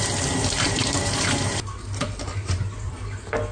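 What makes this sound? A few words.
water tap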